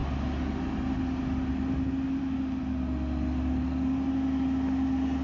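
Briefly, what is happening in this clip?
Case road roller's diesel engine running steadily, one even drone with a low rumble beneath, as the roller moves over the freshly laid road surface.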